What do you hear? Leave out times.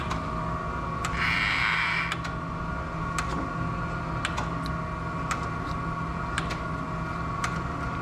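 Acer automatic hydraulic surface grinder under power.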